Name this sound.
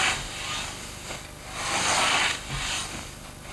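scythe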